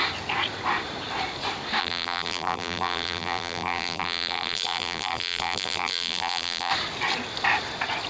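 A dog panting in quick rhythmic breaths, about three a second, a little louder around the middle.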